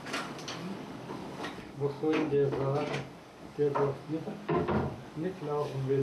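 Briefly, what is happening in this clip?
Kitchen clatter: a utensil knocking and scraping against a frying pan and pots.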